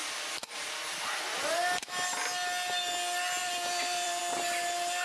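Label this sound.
power tool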